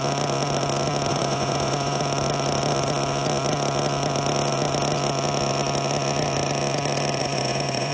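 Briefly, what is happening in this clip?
Kyosho MP9 TKI4 nitro buggy's small glow engine idling steadily.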